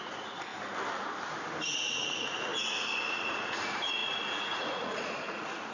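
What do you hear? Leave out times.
Table tennis balls striking bats and tables in rallies.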